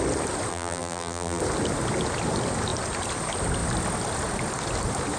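Steady wash of moving river water with scattered small drip-like ticks, a low rumble of wind on the microphone, and a faint steady high whine.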